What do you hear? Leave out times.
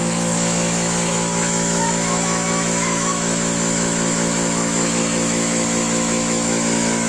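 Portable high-pressure PCP air compressor running steadily, filling an air rifle's reservoir.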